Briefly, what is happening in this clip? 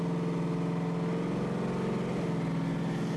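Crate Hemi V8 of a 1965 Dodge Coronet heard from inside the cabin while driving.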